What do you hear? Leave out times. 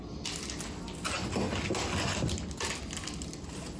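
Cardboard and plastic packaging handled at the top of a TV box: rustling, crinkling and sharp clicks and knocks in a few short bursts.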